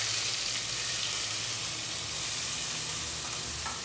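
Chopped onions sizzling loudly in hot oil in a pot, just tipped in from a bowl. The sizzle eases a little and cuts off suddenly near the end.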